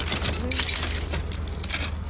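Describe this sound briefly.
Clear ice on a car door and window being cracked and scraped off with a plastic ice scraper: a dense run of crackles and sharp snaps as the ice sheet breaks away.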